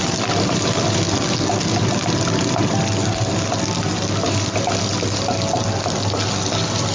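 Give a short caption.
Chopped onions sizzling in hot oil in a non-stick kadai, freshly added and frying lightly, while a wooden spatula stirs them, giving a few light knocks against the pan.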